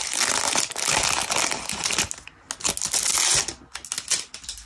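Foil wrapper of a FIFA 365 trading-card booster pack being torn open and crinkled by hand, for about two and a half seconds, then a shorter burst of crinkling about three seconds in. A few light clicks follow as it dies away.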